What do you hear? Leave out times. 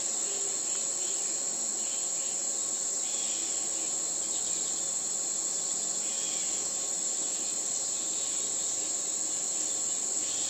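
Insect chorus making a steady, unbroken high-pitched trill, with faint short chirps scattered through it.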